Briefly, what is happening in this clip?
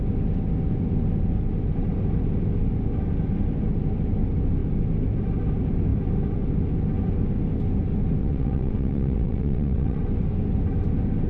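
New Holland CR 5.85 combine harvester heard from inside the cab while harvesting: the engine and threshing machinery run as a steady, unbroken drone with a few faint steady whines over it.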